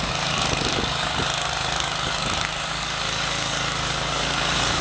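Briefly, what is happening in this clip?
Gas snowblower engine running steadily while clearing snow, with scattered short knocks over the engine.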